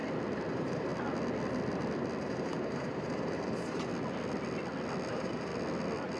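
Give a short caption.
Steady cabin roar inside an Airbus A320-232 climbing through cloud, heard from a window seat over the wing: its IAE V2500 turbofans running at climb power together with the rush of air over the fuselage, with a faint steady hum under it.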